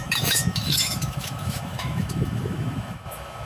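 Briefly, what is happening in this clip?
Steel square tubing clinking and clanking as the pieces are set against each other. After a quiet stretch come three short crackling bursts from a welder tacking the joint.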